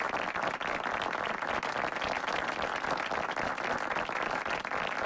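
Applause from many people, clapping steadily.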